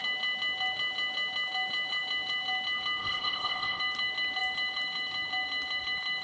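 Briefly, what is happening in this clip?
Dutch level-crossing warning bells ringing in a rapid, steady rhythm while the barriers lower.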